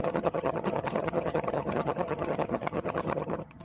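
Plastic spirograph gear wheel driven fast round the inside of a toothed plastic ring by a pen, its teeth clattering in a quick, steady run of clicks. The clattering stops near the end as the drawing is finished.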